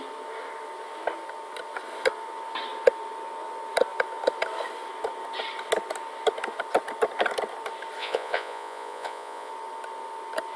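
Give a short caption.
Computer keyboard typing.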